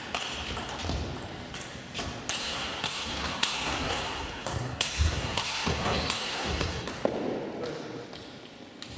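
Table tennis rally: the ball ticks back and forth off bats and table at roughly two hits a second, with footsteps and shoe scuffs on the court floor. The rally ends about seven and a half seconds in and the sound dies down.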